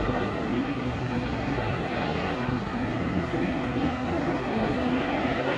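ATR 72-600 turboprop's twin Pratt & Whitney PW127 engines and propellers running with a steady droning hum as the airliner rolls along the runway.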